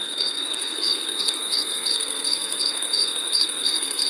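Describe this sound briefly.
Insects chirping, in a cricket-like chorus.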